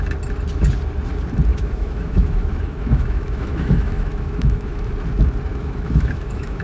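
Inside a car driving slowly in heavy rain: a steady low rumble of engine and road noise with rain on the car, and soft thumps recurring a little under once a second.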